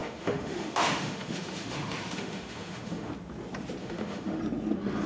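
Plastic sheeting crackling and rustling irregularly as people move on it, with one loud, sharp smack about a second in.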